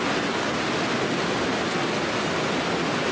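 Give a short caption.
Steady rush of the Kurobe River flowing over its rocky bed.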